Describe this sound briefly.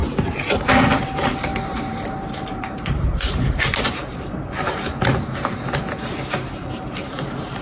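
Pokémon trading cards handled and set down on a table, with scattered soft clicks and slides.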